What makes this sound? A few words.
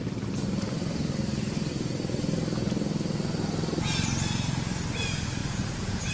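monkey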